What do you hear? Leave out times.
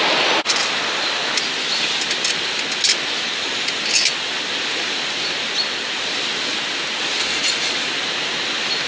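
Steady rushing of flowing stream water.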